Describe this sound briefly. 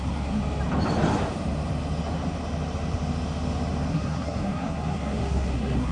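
Tata Hitachi hydraulic excavator running steadily, its diesel engine with a held hydraulic whine as the boom works.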